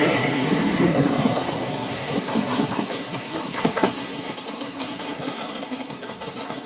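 An 8-car Class 375 Electrostar electric multiple unit accelerating away from the platform. Its whine and rumble fade steadily as it recedes. Wheel clicks over the rail joints come about two to four seconds in.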